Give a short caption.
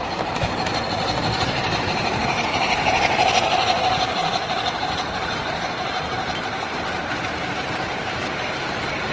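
MTH model steam locomotive and freight cars running on the layout's track.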